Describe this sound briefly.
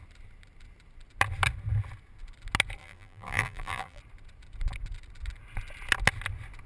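Wind rushing over the microphone during a paraglider's towed launch run.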